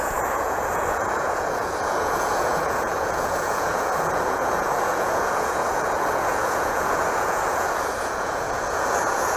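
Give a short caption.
Gas soldering iron's burner flame hissing steadily while it heats the copper bit soldering a copper gutter seam.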